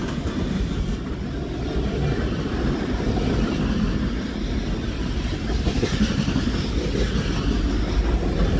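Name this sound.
freight train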